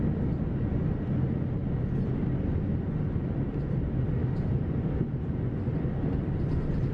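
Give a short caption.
Steady engine hum and road rumble inside a moving Kyoto City Bus.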